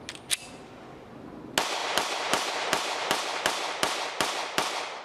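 Glock 43 9mm pistol firing rapidly: about nine shots in quick succession, roughly three a second, each with a ringing echo. A couple of light metallic clicks from handling the pistol come just before the string.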